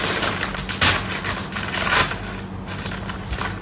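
Crinkly plastic snack packaging rustling and crackling as it is opened and handled, with a sharp crackle about a second in.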